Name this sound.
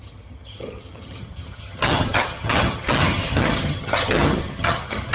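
bangs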